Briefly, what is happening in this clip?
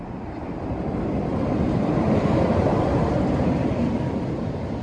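Class 47 diesel-electric locomotive, its Sulzer twelve-cylinder engine running as it passes close by at low speed.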